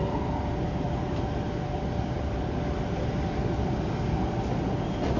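MTR Tung Chung Line K-Train heard from inside the carriage while running: a steady rumble of wheels and running gear with a faint, unchanging whine. It grows slightly louder near the end.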